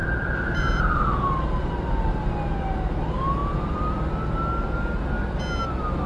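Fire department response vehicle's siren in wail mode, rising and falling slowly about once every four to five seconds, over steady road and engine noise at highway speed. Two brief beeps sound about half a second in and again near the end.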